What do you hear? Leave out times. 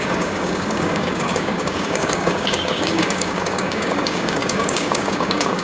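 Tomato masala thinned with freshly added water simmering in a pot, with a steady faint sizzling and bubbling.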